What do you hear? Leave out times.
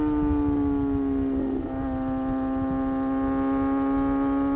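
Kawasaki ZX-6R's inline-four engine heard from the rider's seat, running at steady cruising revs.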